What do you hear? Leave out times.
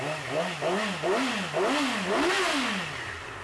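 2012 Yamaha YZF-R6's 600 cc inline-four idling steadily on its stand.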